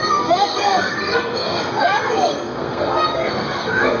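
Young children's voices on a bouncing kiddie drop-tower ride: high calls and shrieks that rise and fall in pitch. The two loudest come about half a second and about two seconds in.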